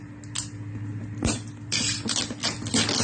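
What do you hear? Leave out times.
Plastic packaging and a cardboard box being handled and torn open.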